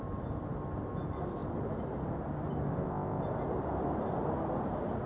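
Steady low outdoor rumble with indistinct voices of people talking.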